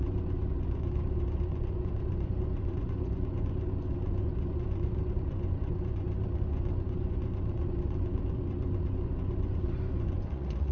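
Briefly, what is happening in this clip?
Iveco 370S.12.30 coach's diesel engine idling steadily, heard from inside the cabin.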